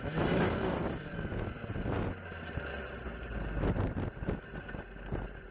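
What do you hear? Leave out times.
Stihl FS 460 clearing saw's two-stroke engine revving up and dropping back again and again as its saw blade cuts through saplings and undergrowth, with sharp knocks as the blade strikes stems and branches.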